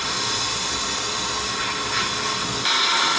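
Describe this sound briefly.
Pistol-grip abrasive blast gun in a sandblasting cabinet, a steady loud hiss of air and grit as it strips paint from pressed-steel toy truck parts.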